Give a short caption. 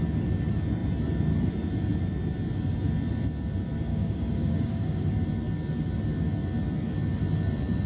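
Boeing 737-700's CFM56-7B jet engines at climb power, heard from inside the cabin during the initial climb just after takeoff: a steady, loud rumble with thin whining tones above it.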